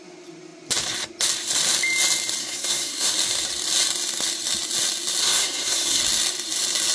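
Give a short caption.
MIG welder laying a bead with gasless flux-core wire.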